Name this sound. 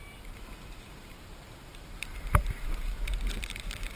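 snow sliding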